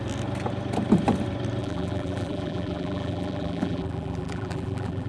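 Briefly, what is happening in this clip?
A boat's motor running steadily.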